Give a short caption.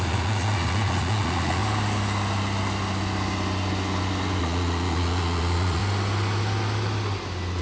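Heavy machinery's diesel engine running at a steady speed.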